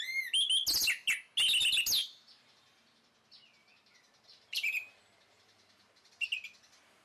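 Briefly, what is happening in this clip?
Orange-headed thrush (anis merah) singing loud, varied phrases in short bursts with pauses between them.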